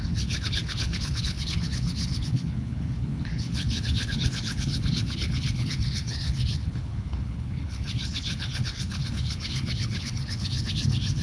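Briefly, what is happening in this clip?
Hand drill friction fire: palms rubbing a dried mullein-stalk spindle back and forth as its tip grinds into a cedar hearth board, a faint dry rasping.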